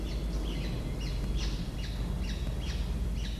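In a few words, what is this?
falcon chick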